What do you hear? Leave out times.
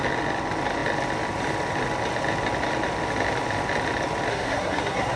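A few clicks as the food processor is set.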